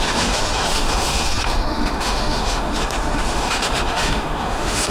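Paper card rustling and scraping as it is handled and folded shut, with a few sharp clicks.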